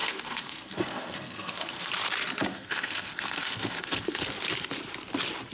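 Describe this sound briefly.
Crinkling and rustling of handled material, with many small clicks and crackles.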